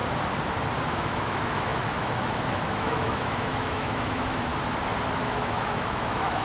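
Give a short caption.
Night insects, most likely crickets, trilling steadily in two continuous high-pitched tones over a low, even background rumble.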